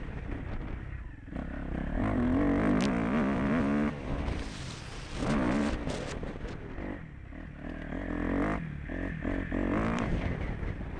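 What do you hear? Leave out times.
Motocross bike engine heard on board, revving up and dropping back again and again under the rider's throttle.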